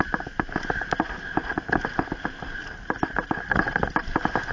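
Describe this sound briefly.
Mountain bike rattling and clattering over a rough dirt trail on a descent, a dense run of small irregular knocks, over a steady high buzz.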